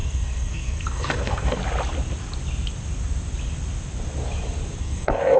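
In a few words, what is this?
kayak paddle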